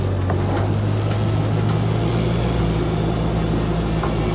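Truck engine running steadily, a constant low hum, with two faint clicks, one about half a second in and one near the end.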